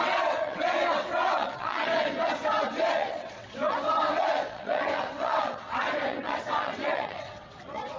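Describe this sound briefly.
A crowd of protest marchers chanting slogans in unison, loud shouted phrases repeated in rhythm.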